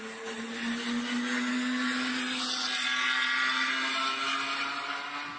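Ferrari 2014 Formula 1 car's 1.6-litre turbocharged V6 running, its engine note holding almost steady in pitch. It grows louder about half a second in and fades a little near the end.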